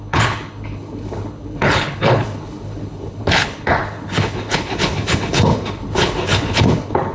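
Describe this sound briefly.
Ceramic kitchen knife slicing and chopping ginger on a plastic cutting board.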